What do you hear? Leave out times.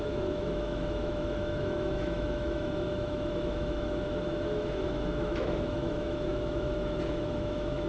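Steady machine hum, like a fan or blower running, holding one even tone, with a few faint clicks or knocks now and then.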